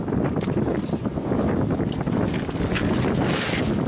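Wind buffeting the microphone in a steady low rumble, with light handling knocks and a brief hissy rush near the end as a jute sack of peanuts is tipped over onto a plastic tarp.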